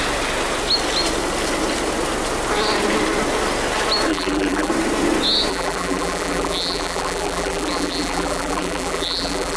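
An insect buzzing, strongest from about three to six seconds in, while a bird repeats short high calls, a quick double note alternating with a single slurred note, roughly one call every second or so.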